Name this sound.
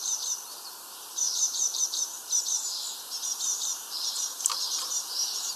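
songbird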